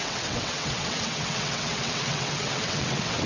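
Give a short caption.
Rain pouring down steadily in a thunderstorm.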